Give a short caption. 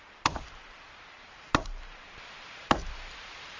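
Axe chopping wood.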